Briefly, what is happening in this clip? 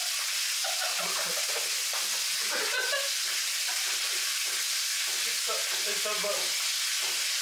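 Bacon strips sizzling in hot oil in a frying pan on a gas stove: a steady, spitting hiss as raw strips are lowered into the pan.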